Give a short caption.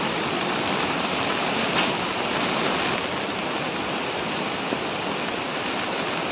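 Steady hiss of heavy falling water, the sound of rain or a waterfall, even throughout.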